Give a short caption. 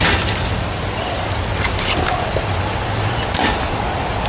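Split firewood logs knocking as they are laid one by one onto a burning wood fire in a portable fire pit: four sharp knocks.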